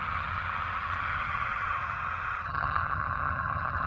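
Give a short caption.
RC mini excavator's hydraulic pump and motors running steadily with a whine and hum as it digs and swings its bucket.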